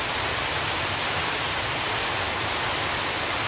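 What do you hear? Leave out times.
Heavy surf breaking on a rocky shore.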